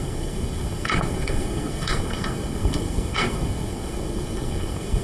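Scattered light clicks and ticks from footsteps and gear on a rubble-strewn concrete floor, with two sharper clicks about a second and a half and three seconds in.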